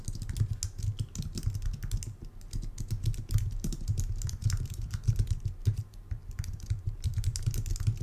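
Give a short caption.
Typing on a computer keyboard: quick runs of key clicks in bursts, with short pauses, and dull thumps through the desk.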